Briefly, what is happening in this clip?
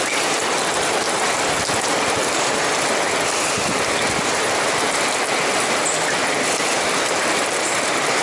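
A steady, even hiss of water around a rocky pool, with a few faint, brief higher sounds over it.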